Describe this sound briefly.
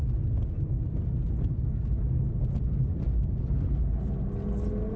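Audi TT RS's turbocharged five-cylinder engine running in third gear under a heavy low rumble from the road, heard from inside the cabin as the car goes through a banked corner.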